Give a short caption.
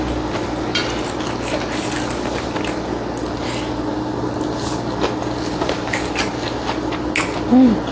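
Close-miked chewing and biting of a meal eaten by hand, with scattered small mouth clicks and squishes over a steady low hum.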